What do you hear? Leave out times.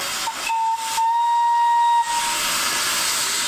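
Small saddle-tank steam locomotive.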